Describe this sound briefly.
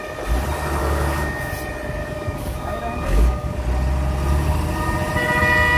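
Heavy vehicle engines running.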